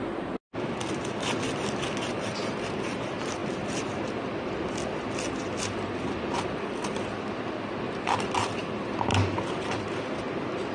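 Knife cutting through a crisp grilled sandwich on a plastic cutting board: a run of short crunches and scrapes, with a sharper knock about nine seconds in, over a steady background hiss.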